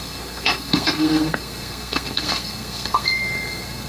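Ceiling fan with a GE stack motor running quietly on low speed, a faint steady hum. Over it come several sharp clicks and squeaky chirps about a second in, and near the end a short rising chirp followed by a steady high tone.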